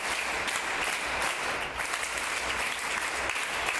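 A roomful of people clapping together in steady applause: the group "NSS clap" called for by the host.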